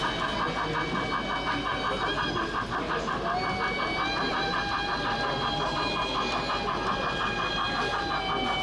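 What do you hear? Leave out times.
TT-scale model steam locomotive hauling a train of freight wagons along the track: a fast, even pulsing, with steady high whining tones that step in pitch a few times.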